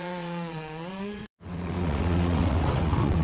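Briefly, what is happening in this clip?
Chainsaw running and cutting.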